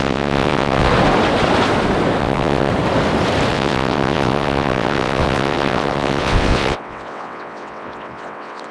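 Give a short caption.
Whitewater rapids rushing and splashing loudly around a canoe, heard from water level.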